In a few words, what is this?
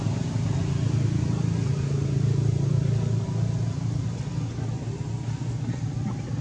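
vehicle engine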